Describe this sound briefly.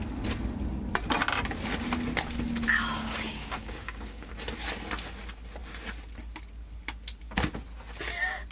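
A cardboard parcel box being worked open by hand: scattered crackles, scrapes and clicks of cardboard and packing tape.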